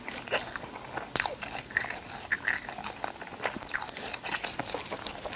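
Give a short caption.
Close-miked chewing of dry gamtae seaweed sheets: dense, irregular crisp crackling and crunching in the mouth.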